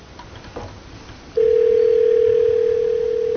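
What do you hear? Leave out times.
Telephone ringback tone: a few faint clicks.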